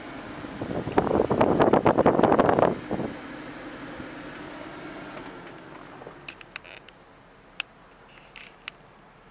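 Steady hum of the truck's cab ventilation fan, with a loud rustling crackle lasting about two seconds near the start. The hum drops away about halfway through, leaving a few separate sharp clicks.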